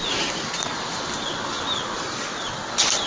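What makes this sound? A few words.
bird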